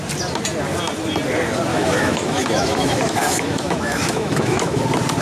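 Cleaver chopping tuna on a wooden log chopping block: sharp, repeated strikes, about two a second at first and further apart later, over the chatter of a busy fish market.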